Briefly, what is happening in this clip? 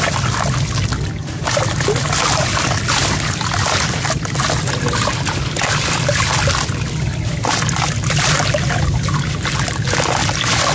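A dry sand-cement ball crunching and crumbling as hands break it up, its grit pouring and trickling into water in a plastic tub.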